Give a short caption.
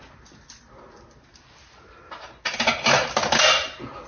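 Metal bolts, clips and a wrench clinking and rattling as the tire's holding clips are bolted back onto a homemade lathe faceplate.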